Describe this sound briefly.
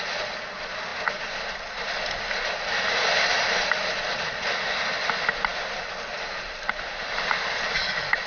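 Mountain-bike tyres rolling over a dirt and muddy track, heard from a camera on the moving bike.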